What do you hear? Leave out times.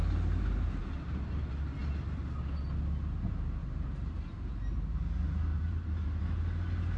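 Komatsu D68E bulldozer's diesel engine running hard under load, with the clank and rattle of its steel crawler tracks as it pushes rock.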